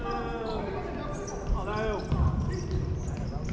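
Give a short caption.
Indoor futsal game echoing in a sports hall: sharp knocks of the ball being kicked and played, short squeals from shoes on the court, and players' shouts and spectator chatter.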